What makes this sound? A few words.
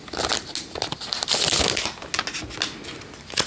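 plastic sleeve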